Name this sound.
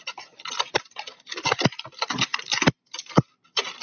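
plastic wrap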